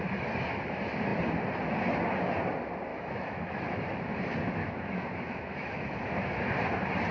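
Duranto Express coaches passing close at about 130 km/h: a steady, loud rush of wheel-on-rail and air noise from the speeding train.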